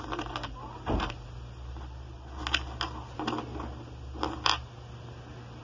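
Small plastic Lego bricks clicking and tapping against each other and the tabletop as a hand picks them up and presses them, a handful of light clicks with the sharpest about a second in, over a faint steady low hum.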